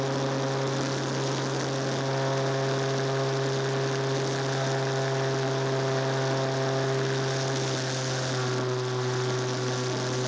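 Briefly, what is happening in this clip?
A few light clicks and knocks.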